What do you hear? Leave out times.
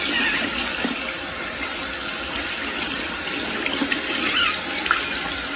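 Tap water running steadily into a sink, splashing over hands and a small animal held under the stream.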